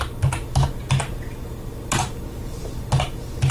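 Computer keyboard keys being typed in uneven short runs, about ten keystrokes, the loudest a little past halfway, as a command is entered at a terminal prompt.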